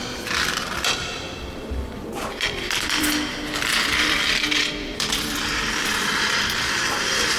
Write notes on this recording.
Site specific sound piece and installation for the exhibition Na houby, curated by Martin Klimeš a tribute to John Cage 100 years birthday. About 15 walking stick are left in the exhibition at Divadelni klub and Gottfrei. I recorded my walk with one of the walking sticks in front of the club and around the Cathedral. Finally i walked in the crowd of the vernissage and left the stick there.